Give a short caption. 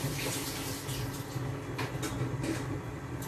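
Covered stainless-steel pot of curry with water heating on an induction cooktop, giving a steady watery hiss, not yet at the boil, over a low steady hum.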